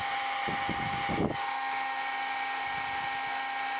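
Heat embossing tool running steadily, a loud fan whine with a hiss of blown hot air, heating a clear acetate wing until it softens and bends. A few brief low bumps come in the first second and a half.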